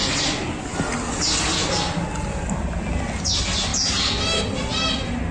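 Short soft swishes of fabric rustling as a cloth igloo cat bed is handled, with a brief chirping call from a bird about four and a half seconds in.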